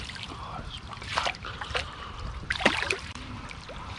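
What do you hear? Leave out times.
Water sloshing and splashing in a series of short, uneven bursts as a landing net is worked in shallow canal water to release a pike.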